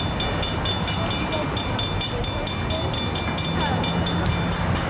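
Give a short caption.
A train running past a grade crossing under a low rumble, while the crossing's warning bell rings rapidly and steadily.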